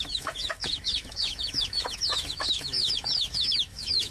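Young chicks peeping busily: many short, high chirps that slide downward, several a second and overlapping, with short sharp ticks mixed in.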